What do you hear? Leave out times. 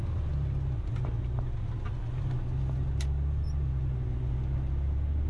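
Western Star tipper truck's diesel engine heard from inside the cab: a steady low idle.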